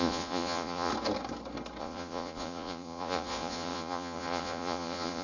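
Plastic bag of shredded cheese rustling and crinkling as a hand rummages in it: a dense, irregular run of small crackles.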